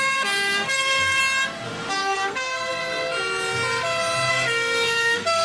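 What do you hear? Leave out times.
Two-tone sirens of a convoy of German-style Feuerwehr fire engines on an emergency run. Several horns sound at once, each switching back and forth between two pitches, out of step with one another.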